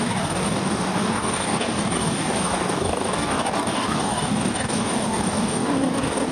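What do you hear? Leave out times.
Boeing MH-139A Grey Wolf helicopter's twin turboshaft engines and main rotor running steadily as it goes from the runway into a low hover. A high, steady turbine whine sits over the rotor noise.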